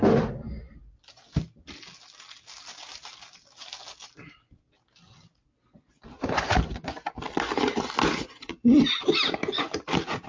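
A short vocal sound at the start. After a lull comes a run of sharp crackling and crinkling as a 2021 Bowman baseball card hobby box is ripped open, its wrapper and cardboard lid torn away.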